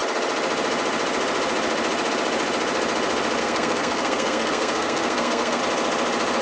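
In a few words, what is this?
embroidery machine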